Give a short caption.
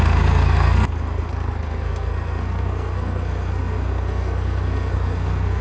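Tractor engine running steadily as it pulls a cultivator through a field.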